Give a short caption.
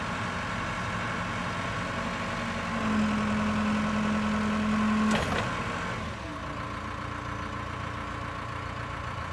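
Case 580 backhoe loader's diesel engine running steadily as the backhoe arm is worked, a higher hum swelling in three stretches under hydraulic load.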